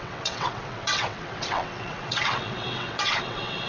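Metal spatula scraping around a large metal pan while mixing masala-coated vegetables, about six strokes, each scrape sliding down in pitch. A steady low traffic hum runs underneath.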